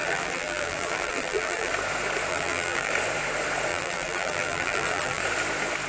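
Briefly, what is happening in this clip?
Outboard motor of an inflatable boat running steadily at trolling speed, with water rushing past the hull.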